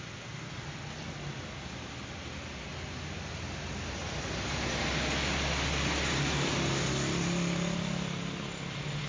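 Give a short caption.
Heavy trucks hauling sugarcane driving past one after another, engines running and tyres rushing on the road.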